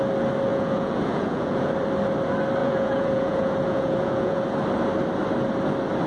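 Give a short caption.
WAP-7 three-phase electric locomotive running close by, a loud steady hum and rush of machinery with a steady whine held over it, as it creeps up to buffer against the coaches for coupling.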